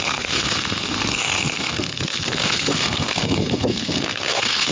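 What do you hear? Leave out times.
Hockey skate blades cutting and scraping across the ice close to the microphone: a continuous crackling scrape dotted with many sharp clicks as the blades bite and glide, stride after stride.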